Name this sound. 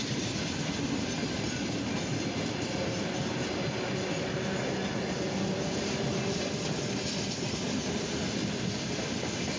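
freight train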